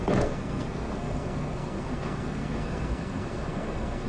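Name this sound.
cleaver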